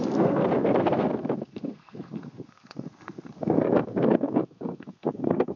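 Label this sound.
wind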